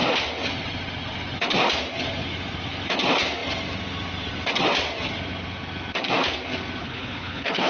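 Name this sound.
pile driver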